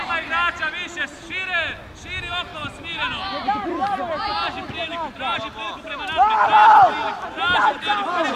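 Overlapping shouts and chatter of many voices around a youth football pitch, with no single voice standing out for long. One louder shout comes about six seconds in.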